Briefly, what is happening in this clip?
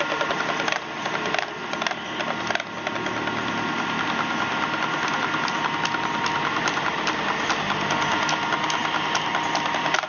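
Busy street noise with engines running, overlaid by runs of fast, sharp rattling clicks that come and go.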